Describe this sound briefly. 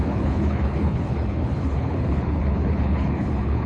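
MTR M-train running between stations, heard from inside the carriage: a steady rumble of wheels on the track with a low hum.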